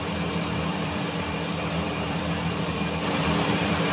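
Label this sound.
machine hum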